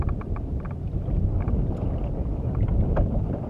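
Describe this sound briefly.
Wind buffeting the microphone on an open fishing boat: a steady, uneven low rumble.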